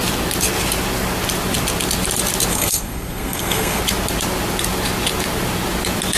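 Small, sharp metal clicks and taps, irregular and in short clusters, as tweezers probe and knock against the parts of a disassembled Canon FD lens's breech-lock mount, with one louder click about midway.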